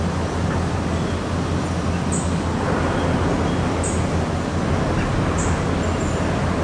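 Outdoor garden ambience: a steady low hum under a light hiss, with a few short high-pitched chirps about every one and a half seconds.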